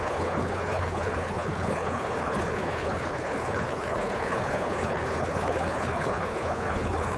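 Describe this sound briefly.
Shallow river rushing over a rocky riffle: a steady, even rush of water.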